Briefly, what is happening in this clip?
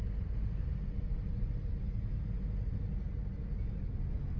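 Steady engine and road rumble heard from inside a vehicle driving behind an army truck convoy.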